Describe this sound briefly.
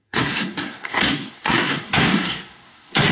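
A brush being swept over an iMac G5 logic board.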